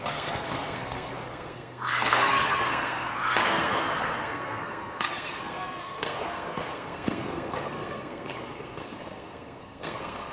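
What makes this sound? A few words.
badminton racket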